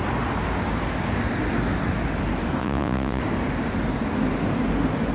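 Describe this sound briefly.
Road traffic noise, a steady hum with low rumble.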